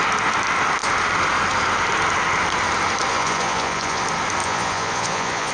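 Wood fire burning in a fire pit: a soft steady hiss with scattered crackles and pops, the sharpest about a second in.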